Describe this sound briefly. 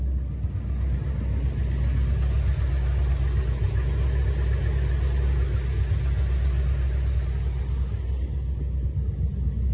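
Chevy 350 small-block V8 idling with a valve cover off and the rocker arms exposed, running with the knock/tap that the owner suspects may be a worn lifter or cam, poor oil flow, or a fuel pump tick.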